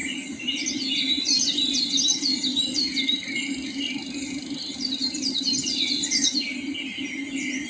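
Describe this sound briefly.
Birds chirping in a pre-dawn chorus: many quick, high, downward-slurred notes overlapping one another, over a steady low hum.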